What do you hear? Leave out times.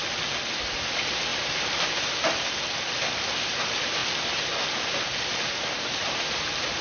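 Heavy rain mixed with small hail pouring down steadily: a dense, even hiss with a few faint ticks.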